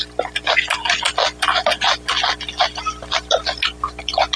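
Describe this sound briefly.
Close-miked mouth sounds of someone eating rice and mutton curry: a fast, irregular run of wet clicks and lip smacks from chewing.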